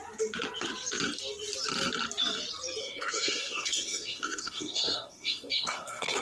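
Small birds chirping in short, scattered calls, mixed with light clicks and clinks of stainless steel bowls being handled, and one sharper knock about five and a half seconds in.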